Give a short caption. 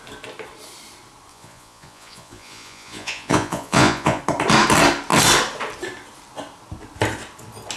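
Small metal clicks and scrapes from the steel bolster being worked along the rusty tang of a small knife clamped in a bench vise.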